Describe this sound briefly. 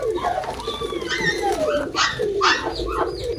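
Pigeons cooing with a wavering low call, under many short, higher chirping bird calls.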